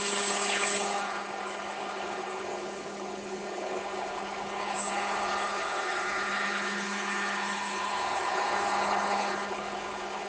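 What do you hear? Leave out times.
A CNC aluminium-profile machining center's 9 kW spindle drilling and milling an aluminium extrusion: a high whine over a steady machine hum. It comes in louder spells.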